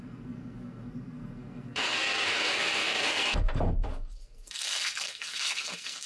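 A loud steady hiss that starts suddenly about one and a half seconds in and cuts off a second and a half later, followed by a heavy thump as a closet door is opened by its knob, then small clicks and rustling as things are handled at the closet.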